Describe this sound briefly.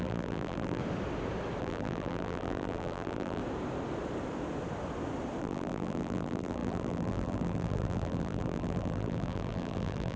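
Steady rush of fast-flowing water, with wind buffeting the microphone.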